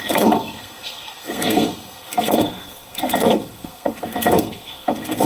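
New 4.88 ring and pinion gears in a GM 10-bolt rear differential, rolled back and forth by hand about once a second. The teeth mesh through yellow gear-marking paint to print a contact pattern, a check that shows the gears are not lined up and need shimming.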